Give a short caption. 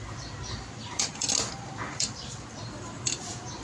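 Claw hammer tapping a steel punch against a power steering box, with metal clinks of hand tools on the box, in sharp single strikes at irregular intervals.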